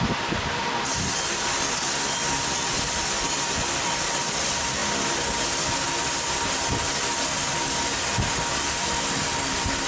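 70 W SPI fiber laser marking machine deep-engraving copper: a steady high hiss of the beam ablating the metal switches on about half a second in and cuts off near the end, over a constant thin whine, with a few faint knocks.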